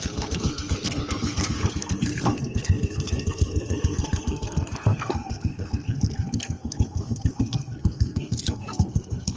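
A small engine running steadily with a fast, even chugging beat, fading a little in the second half.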